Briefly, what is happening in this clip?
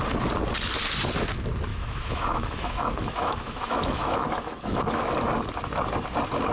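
Wind buffeting a handlebar-mounted action camera's microphone and a mountain bike's tyres rolling over dirt and loose stones on a downhill trail, with frequent knocks and rattles from the bike over bumps.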